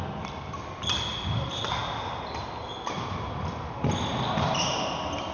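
Badminton rally on a wooden court: sharp racket hits on the shuttlecock and thuds of footfalls, with short high shoe squeaks on the floorboards.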